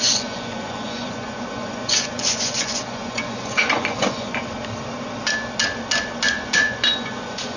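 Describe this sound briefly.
A wire brush scrubbing scale off a hot twisted steel bar on an anvil: several rough, hissing strokes in quick groups.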